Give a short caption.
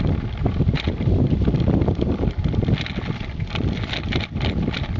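Wind buffeting the microphone of a camera on a moving bicycle, a steady rumbling rush, with frequent sharp rattles and clicks as the bike rides over the path.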